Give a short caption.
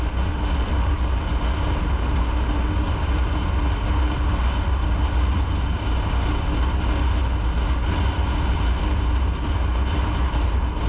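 Motorcycle engine running steadily under way, with heavy wind rumble on the microphone.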